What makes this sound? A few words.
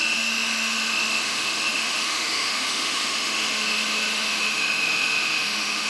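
blender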